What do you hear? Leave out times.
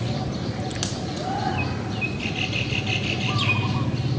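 Wild birds calling.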